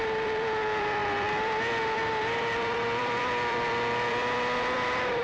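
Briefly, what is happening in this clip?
Formula 500 dirt-track race car's 500cc motorcycle engine running hard at high revs, heard from on board the car. The pitch holds high and steady.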